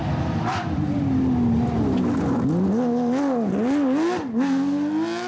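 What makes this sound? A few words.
car engine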